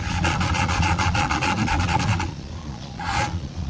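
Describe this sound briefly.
Charcoal pencil scratching on drawing paper in quick back-and-forth shading strokes. Scattered short strokes come first.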